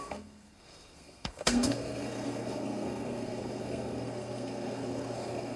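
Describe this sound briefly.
A few clicks from handling the drill press.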